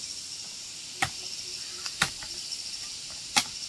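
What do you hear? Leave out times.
A curved machete chopping sugar cane stalks.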